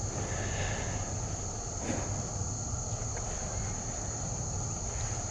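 Insect chorus making one steady, unbroken high-pitched drone.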